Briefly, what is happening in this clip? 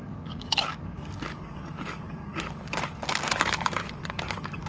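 Tortilla chips being bitten and chewed close to the microphone.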